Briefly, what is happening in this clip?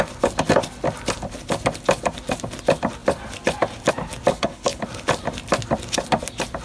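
A screwdriver turning screws into a pressure washer's plastic motor cover: a long, irregular run of small clicks and ticks.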